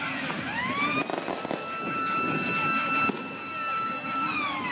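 An emergency-vehicle siren wailing: a held note that falls, winds back up about a second in, holds for a few seconds and falls again near the end. A quick run of sharp cracks comes just after it winds up.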